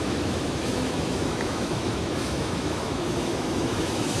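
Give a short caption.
Korail 341000-series electric multiple unit running into the station and slowing, its wheels rumbling on the rails.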